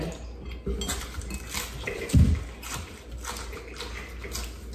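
Light clicks and rustles of food and dishes being handled at a meal, with one loud dull thump about halfway through.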